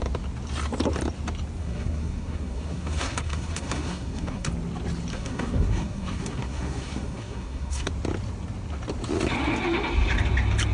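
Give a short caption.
People chewing and biting into croissant sandwiches, with scattered small rustles and clicks, over a steady low hum inside a car's cabin.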